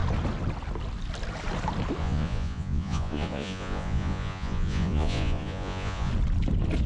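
Wind buffeting the microphone in a steady low rumble, with small waves lapping and splashing on a pebble lakeshore every second or two.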